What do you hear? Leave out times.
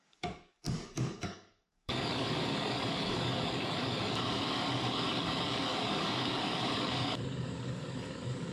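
A hand file rasping on the steel teeth of a lathe's carriage pinion gear clamped in a vise, filing off the burrs left where the rack chewed the teeth.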